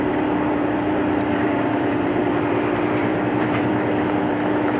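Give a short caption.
Cabin of the Echigo Tokimeki Railway ET122 diesel railcar 'Setsugekka' as it pulls away from a station.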